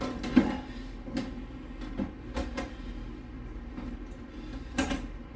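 Irregular clicks and knocks of hands handling parts and cables in a desktop PC case, the loudest about half a second in and again near the end, over a low steady hum.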